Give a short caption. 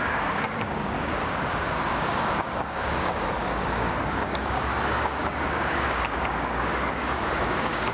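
Busy road traffic with a heavy vehicle accelerating.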